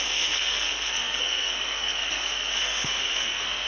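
Steady rush of a shallow stream flowing over gravel, with a steady high-pitched hiss above it. There is one soft knock about three seconds in.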